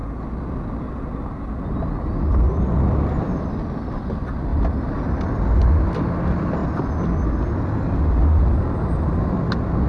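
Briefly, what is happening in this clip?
Heavy truck's diesel engine running with road and tyre noise inside the cab, the rumble swelling and easing as it drives.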